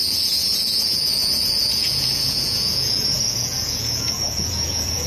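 Steady, high-pitched insect chorus, with a faint low hum underneath.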